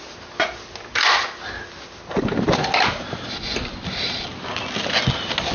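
A door's lever handle and latch clicking as the door is unlatched, the sharpest click about a second in, followed by rustling and a few soft knocks as the door is opened.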